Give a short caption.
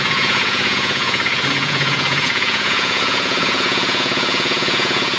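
Band sawmill running steadily while its blade cuts lengthwise through a log fed along the table, a continuous mechanical drone with no let-up.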